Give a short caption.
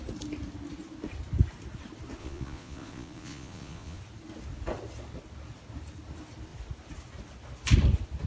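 Horse hooves on soft sand arena footing: muffled, irregular hoofbeats of ridden horses.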